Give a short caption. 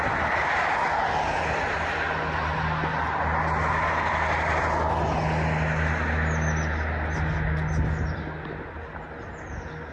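Vehicle noise: a steady engine hum under a rushing haze that swells and ebbs several times.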